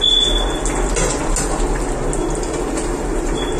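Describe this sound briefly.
Pot of chicken soup simmering in a stainless steel pot with a steady bubbling, and a metal ladle clinking sharply a few times against the pot and bowl as broth is scooped out.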